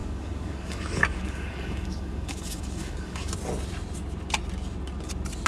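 Steady low rumble of a car's engine heard inside the cabin, with a few faint clicks as cards are set against the windshield.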